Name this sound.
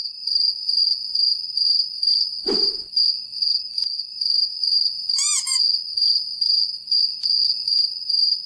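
cricket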